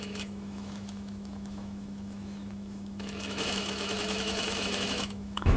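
Industrial lockstitch sewing machine, faint, with a steady low hum; about three seconds in it stitches a seam at speed for roughly two seconds, then stops just before the end.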